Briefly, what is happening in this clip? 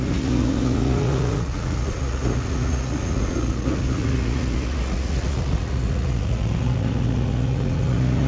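Husqvarna Nuda 900's parallel-twin engine heard from the rider's seat, its note rising and falling as the bike is accelerated and slowed through a run of bends, with several short breaks in the note.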